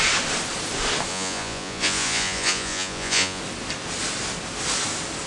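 A few faint, sharp plastic clicks with light rustling as a red plastic re-railer is laid onto OO-gauge model railway track.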